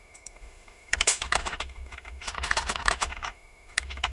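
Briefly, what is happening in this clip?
Typing on a computer keyboard: three quick runs of keystrokes.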